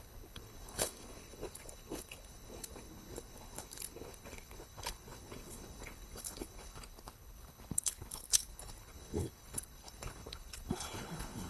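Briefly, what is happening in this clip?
Chewing and crunching of a burrito coated in crushed hot Cheetos: crisp crunches and wet mouth clicks.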